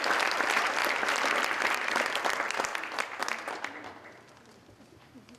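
Theatre audience applauding, the clapping thinning out and dying away about three and a half seconds in.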